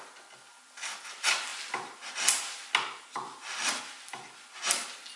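Flat wood chisel pushed by hand along the edge of a wooden cabinet frame, paring off shavings: a series of short scraping cuts, roughly two a second, starting about half a second in, the sharpest one near the end.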